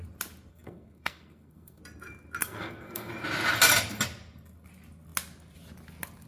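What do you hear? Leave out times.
Wood splints being fed into a wood-burning stove and a cast-iron hob lid moved with a lifting hook: scattered knocks and clinks of wood and metal.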